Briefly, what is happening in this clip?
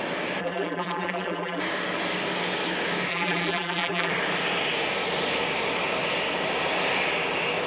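Aircraft engines running as a steady rush of noise that slowly grows louder.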